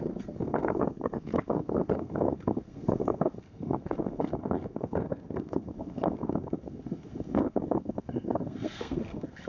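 Indistinct voices talking, with wind rumbling on the microphone.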